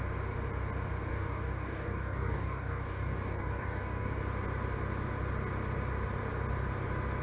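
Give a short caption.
Semi truck's diesel engine and tyres droning steadily at highway cruising speed, heard inside the cab.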